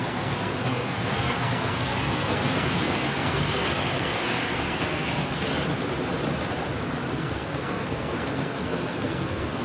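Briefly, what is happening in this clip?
Model trains running on a layout.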